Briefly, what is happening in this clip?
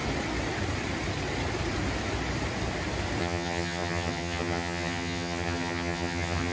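Shirogane Falls, a waterfall about 22 m high, pouring into its plunge pool with a steady rush of water.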